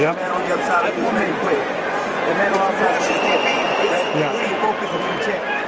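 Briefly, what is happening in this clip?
Several men talking at once close by, cornermen giving a fighter instructions between rounds, over the steady murmur of an arena crowd.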